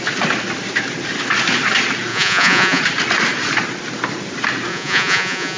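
Pit bull puppies scuffling and tumbling in wood shavings in a plastic kiddie pool: irregular light rustles and clicks of paws and shavings, busier and louder near the end.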